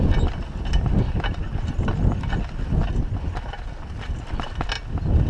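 Raleigh Ascent mountain bike riding over a bumpy dirt track: tyres rumbling and the bike rattling and clicking over the ruts, with wind buffeting the chest-mounted microphone.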